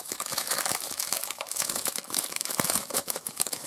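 Foil wrapper of a 2006 Bowman Chrome football card pack being torn open and crinkled by hand: a dense crackle of many sharp crinkles.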